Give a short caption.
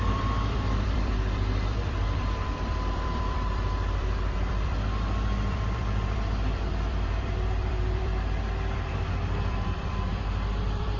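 Turbocharged Cummins QSB5.9 diesel engine of a Tadano GR300XL-1 rough-terrain crane running steadily, a deep even hum with a thin whine above it.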